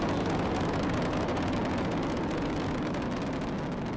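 Space Shuttle Discovery's rocket engines during launch ascent: a steady crackling rumble that slowly fades towards the end.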